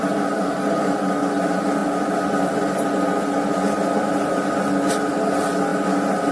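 A steady mechanical hum with several held tones.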